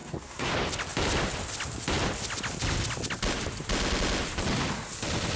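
Heavy gunfire: rapid, overlapping shots from several automatic rifles in a sustained firefight, with a brief lull a little under half a second in.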